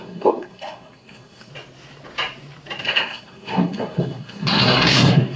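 Fork and knife clicking and scraping on a dinner plate during a meal, in scattered small knocks, with a louder noisy rush a little before four and a half seconds in.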